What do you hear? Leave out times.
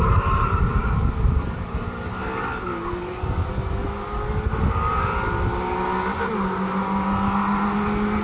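Two Nissan B13 SE-Rs with SR20DE four-cylinder engines racing a quarter mile: the engines rise in pitch through each gear and drop back at each upshift.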